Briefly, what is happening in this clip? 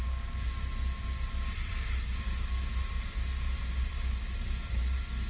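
Fendt 512 tractor engine droning heard inside the cab.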